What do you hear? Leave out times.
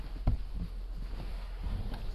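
Manual third-row seat of a Mercedes-Benz GLE being pulled upright by hand: a few faint clicks and knocks.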